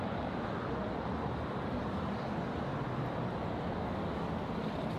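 Steady street traffic noise: cars passing on a busy city boulevard, an even, unbroken wash of sound.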